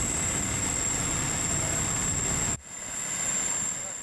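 Truck crane's engine running steadily as it lowers a heavy load, a broad even noise. It cuts off abruptly about three-quarters of the way through, then comes back quieter and builds up again.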